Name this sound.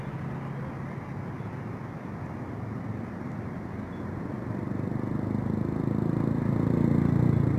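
vehicle engine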